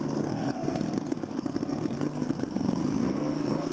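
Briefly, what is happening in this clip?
Several trials motorcycle engines running and blipping the throttle as the bikes climb rock ledges. The revs rise and fall.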